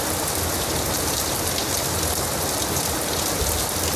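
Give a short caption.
Steady gentle rain, a dense patter of individual drops that holds an even level throughout.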